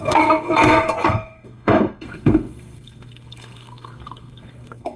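Pots and dishes clattering on a kitchen counter as a nonstick pan is shifted, with ringing clanks, then two sharp knocks. After that, coffee pours faintly from a glass carafe into a ceramic mug.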